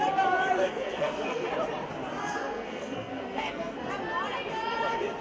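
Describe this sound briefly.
Spectator crowd chattering, many voices talking at once in a large sports hall.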